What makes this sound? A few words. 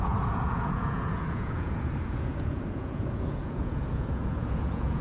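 road traffic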